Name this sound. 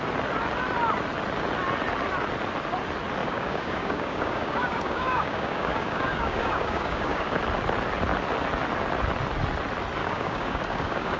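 floodwater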